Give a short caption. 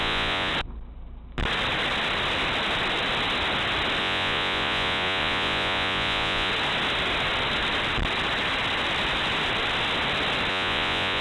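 Loud, steady hiss of static from a cheap dashcam's audio track.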